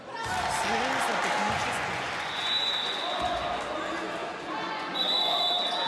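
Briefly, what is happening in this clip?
Basketball game in a sports hall: a ball bouncing on the wooden court under spectators' chatter.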